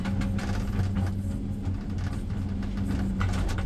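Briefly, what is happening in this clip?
Excavator-mounted hydraulic breaker pounding rock in rapid, evenly repeated blows, heard from inside the cab over the excavator's diesel engine running steadily under load.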